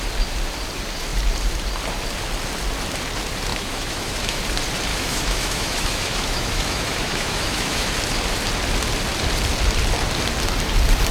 ambiance enregistrée sur le tournage de bal poussiere dhenri duparc